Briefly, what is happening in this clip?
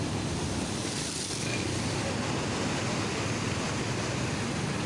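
Rough sea surf breaking and churning against a concrete seawall: a steady rush of water, with wind on the microphone.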